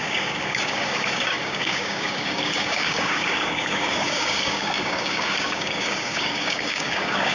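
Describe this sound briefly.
Sea kayak being paddled: irregular splashes and drips from the paddle blades over water lapping at the hull.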